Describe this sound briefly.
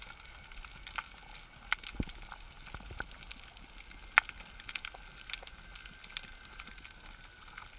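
Underwater reef ambience: a steady crackle of scattered sharp clicks, typical of snapping shrimp on a coral reef, over a low wash of water.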